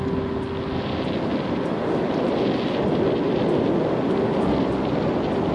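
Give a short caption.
Steady rush of wind and road noise from a car driving along the road.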